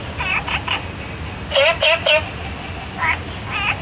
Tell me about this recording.
Frogs chirping, Small ecological pool, Zoom H2n MS+XY